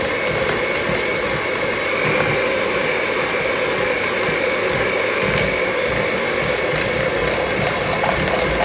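Handheld electric mixer running steadily, its beaters churning chocolate chip cookie dough: an even whirring hum with a steady high whine on top.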